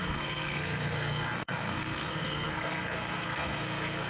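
Small electric starter motor turning over a homemade brass HHO engine, a steady whir that cuts out for an instant a little over one and a half seconds in. The engine is being motored and does not fire, because the ignition gives no spark while it runs.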